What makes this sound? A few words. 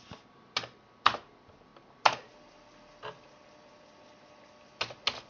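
computer keyboard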